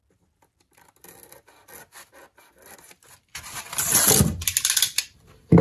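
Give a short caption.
Utility knife slicing through the thin foam tabs that hold a milled foam casting pattern in its stock.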